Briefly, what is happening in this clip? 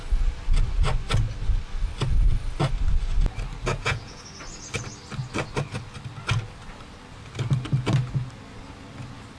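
Steel chisel paring shavings from hardwood end grain by hand pressure, a run of sharp crisp cuts at an uneven pace.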